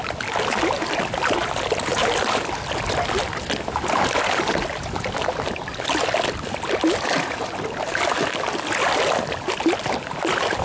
Lac de Rillé, Rillé, France - Water of the Lathan
Recorded on a Zoom H4n internal mics.
The wind was pushing the water onto the rocks at the side of the road, and also rustling the reeds nearby to the right.